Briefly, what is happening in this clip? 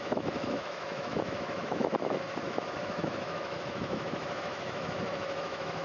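Honda Forza 300 scooter's single-cylinder engine idling steadily, with irregular gusts of wind buffeting the microphone.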